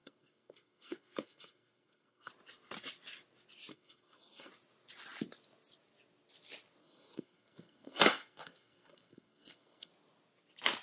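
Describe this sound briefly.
Eyeshadow palettes being handled and set down: scattered clicks, taps and rustles of cardboard and plastic palette cases.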